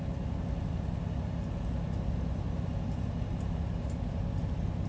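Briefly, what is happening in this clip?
Semi-truck running at steady speed, heard from inside the cab: an even, low engine-and-road drone with a faint steady hum above it.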